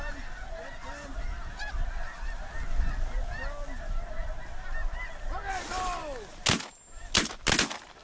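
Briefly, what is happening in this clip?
A large flock of snow geese calling overhead, many overlapping honks, with wind rumble on the microphone.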